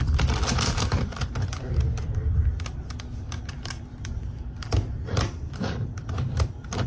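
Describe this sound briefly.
Megaminx puzzle being turned rapidly by hand: quick plastic clicks and clacks of its faces rotating, in irregular runs with brief pauses.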